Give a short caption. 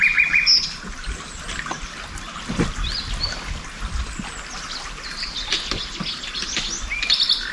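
Wild birds singing in woodland.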